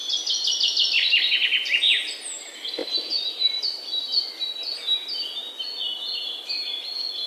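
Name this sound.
birds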